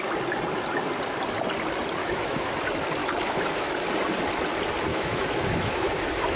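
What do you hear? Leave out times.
Steady rush of running water, with a few short knocks scattered through it.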